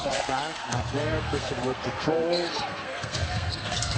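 Basketball game broadcast audio playing low: a commentator talking over arena crowd noise, with a basketball bouncing on the court.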